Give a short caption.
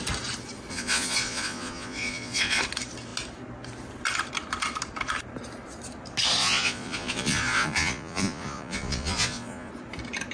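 Hands unboxing plastic toys: irregular clicks, taps and rustles of packaging and plastic pieces being handled, with a few duller knocks.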